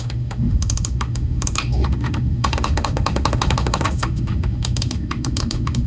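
EVGA X17 wired gaming mouse's buttons clicked over and over in quick flurries: the main, side and wheel buttons pressed in turn to show how they sound.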